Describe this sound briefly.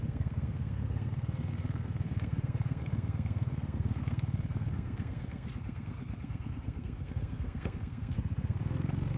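Motorcycle engine running steadily on the move.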